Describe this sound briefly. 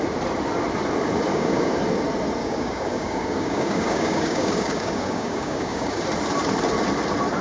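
Southeastern electric multiple-unit trains running on the tracks by the platform.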